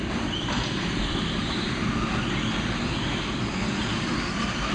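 Electric radio-controlled short-course buggies racing on a dirt track, a steady wash of motor and tyre noise.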